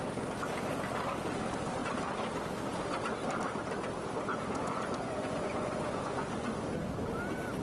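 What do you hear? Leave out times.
Steady rolling rumble of a ride-on miniature train running along its track.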